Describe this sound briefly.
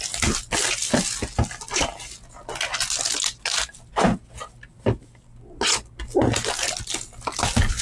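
A sealed cardboard hobby box of trading-card packs being torn open by hand: irregular rustling, crinkling and tearing of the box and its wrapping, with sharp clicks and cracks as the lid and packs are handled.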